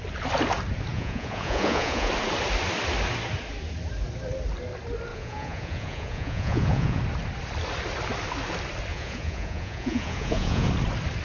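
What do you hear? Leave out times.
Sea waves breaking and washing in.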